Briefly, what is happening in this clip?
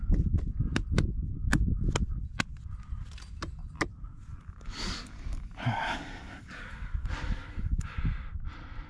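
A climber breathing hard, with rapid noisy breaths close to the microphone.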